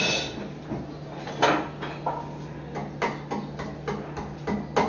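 A metal spoon clinking and scraping in a small bowl of hard date-palm jaggery, a scatter of sharp knocks and clicks over a steady low hum.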